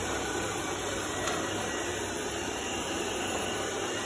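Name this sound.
robot vacuum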